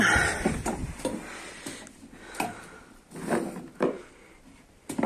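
Scattered rustles and soft knocks of handling: olives shifting in a plastic bowl and a plastic jug of olives being picked up and moved.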